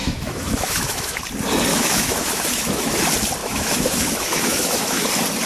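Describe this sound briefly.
Shallow river water rushing and splashing around wading anglers' legs, with wind buffeting the microphone as a low, uneven rumble.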